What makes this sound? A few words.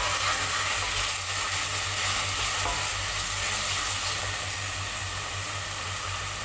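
frying food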